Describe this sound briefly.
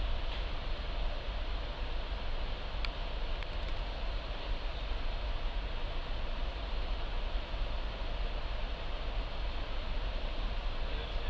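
Interior running noise of a Class 334 electric multiple unit: a steady rumble and rush throughout.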